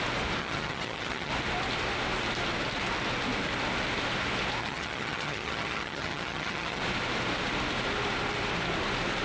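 Heavy rain pouring down steadily, with scattered drops ticking on nearby surfaces.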